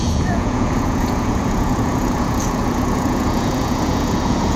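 Steady low rumble of city street traffic, even in level throughout, with a higher hiss from a passing vehicle dying away at the very start.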